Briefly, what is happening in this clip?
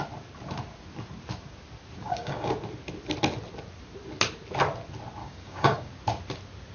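Plastic K'nex parts clicking and snapping together as a model is assembled by hand: about a dozen sharp clicks at uneven intervals, with soft handling rustle between them.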